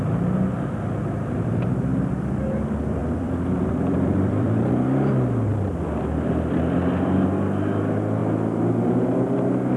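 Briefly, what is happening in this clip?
Car engine heard from inside the car while driving in town, its pitch rising and falling several times as it accelerates, eases off and changes gear, over steady road noise.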